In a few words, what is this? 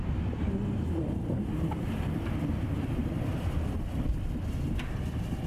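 steam locomotive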